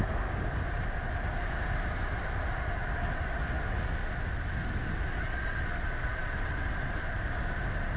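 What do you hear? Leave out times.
Steady rumble and hiss of wind on the microphone with road noise, as from riding a bicycle.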